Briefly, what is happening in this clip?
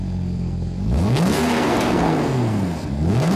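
Porsche 981 Boxster S flat-six with an Armytrix aftermarket exhaust being revved over and over.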